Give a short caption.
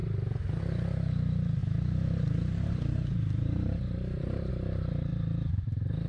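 Motorcycle engine running while riding, its pitch rising and falling with the throttle.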